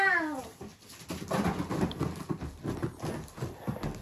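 A young child's high-pitched squeal, falling in pitch, at the start. From about one and a half seconds in, Christmas wrapping paper rustles and crackles as presents are torn open and a wrapped box is handled.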